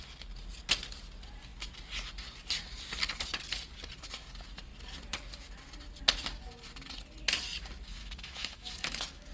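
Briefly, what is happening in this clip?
Paper banknotes (Indian 500-rupee notes) rustling and crinkling as they drop onto a pile of notes, in irregular sharp crackles.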